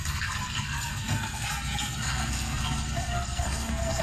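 Water being heated: a faint, steady hiss with a faint tone that slowly slides down in pitch.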